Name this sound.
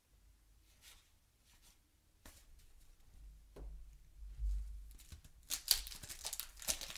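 card pack wrapper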